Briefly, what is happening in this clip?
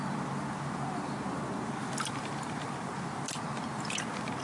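Water sloshing and washing in a blue plastic gold pan as it is swirled, carrying fine gravel down over the pan's finer riffles. A few sharp clicks of small stones against the plastic are heard through it.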